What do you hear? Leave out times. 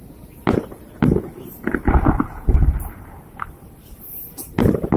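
Fireworks display.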